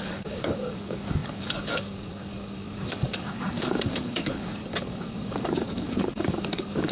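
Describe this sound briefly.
Irregular light metallic clinks, taps and scrapes of hand tools and small steel brake parts being fitted by hand to a miniature railway riding car's steel frame, over a faint steady hum.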